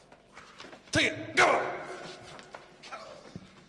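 Two short, loud shouts about half a second apart, each dropping in pitch, with quieter movement noise around them.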